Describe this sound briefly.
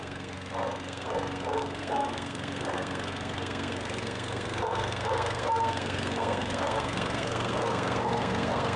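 Lawn mower engine running steadily with a dog barking over it again and again.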